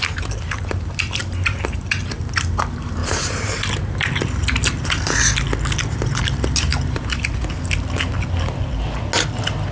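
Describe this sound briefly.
Close-up chewing and mouth sounds of people eating fried rice, with many sharp clicks of spoons against plates and mouths.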